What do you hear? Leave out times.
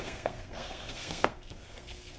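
Paper and cardboard rustling and scraping as a mailing box is unpacked and papers are drawn out, in short scattered bits.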